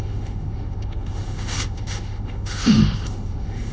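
Steady low hum of the car idling. Over it, a brief rustle, and about three seconds in a short, loud, breathy burst from one of the people, falling in pitch.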